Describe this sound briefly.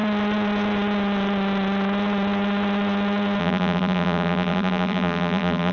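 FPV drone's electric motors and propellers whining steadily.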